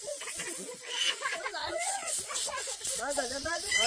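Aerosol party snow-spray cans hissing in continuous sprays, with voices calling over them.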